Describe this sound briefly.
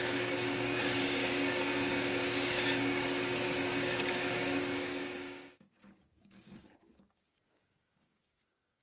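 Power tool running with a steady hum while it cuts a small maple key.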